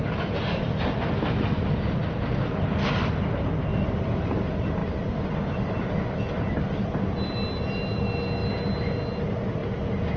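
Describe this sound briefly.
Canadian Pacific diesel locomotives moving through a rail yard: a steady diesel engine rumble and hum with rolling wheel noise.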